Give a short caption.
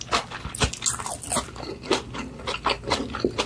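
Close-miked eating sounds of a person biting into and chewing food.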